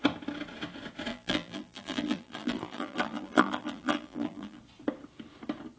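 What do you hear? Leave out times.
Hand chisel scoring and paring a shallow hinge mortise in plywood.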